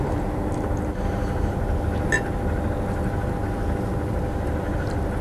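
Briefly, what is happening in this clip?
A person eating with her hand: chewing, and rice being mixed by hand in a bowl of water.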